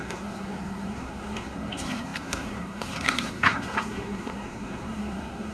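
Magazine pages being flipped and handled by hand: short papery rustles and crinkles, bunched about one and a half to three and a half seconds in, over a steady low hum.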